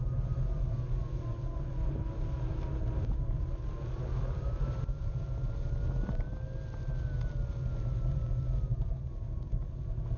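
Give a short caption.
Onewheel's hub motor whining, its pitch rising and falling slowly as the board speeds up and slows down. Underneath is a heavy low rumble from wind buffeting the board-mounted microphone and the tire rolling over grass.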